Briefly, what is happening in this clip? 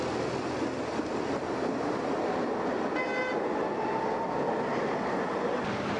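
Street traffic at a tram junction.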